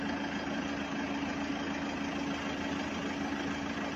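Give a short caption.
A steady mechanical hum with a strong low tone and overtones over a broad noise.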